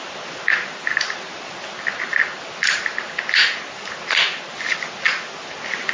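Small metallic clicks and ticks from a precision screwdriver working the side-plate screws of a MingYang W300L baitcasting reel. There are a handful of sharper clicks, about a second apart, with fainter ticking between them.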